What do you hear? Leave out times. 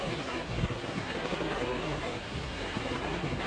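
Thunderstorm downpour: heavy rain hissing steadily.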